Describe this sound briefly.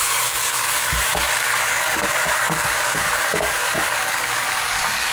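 Seasoned chicken pieces frying in hot oil in a pot, a steady sizzle.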